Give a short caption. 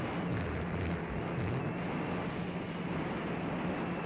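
Snowmobile running at a steady cruising speed, its engine note holding level along with the rush of the track and air.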